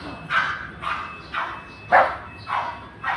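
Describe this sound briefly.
Small dogs barking in short, sharp yaps, often two in quick succession.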